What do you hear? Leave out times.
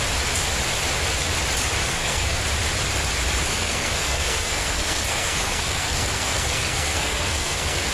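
Steady rain falling on a tiled courtyard and garden plants: an even, constant hiss with a few faint drop clicks.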